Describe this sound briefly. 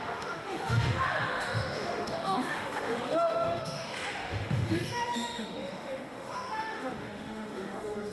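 Basketball game in a gym: the ball bouncing on the hardwood court amid the knocks of play, with players and spectators calling out and chattering throughout, echoing in the hall.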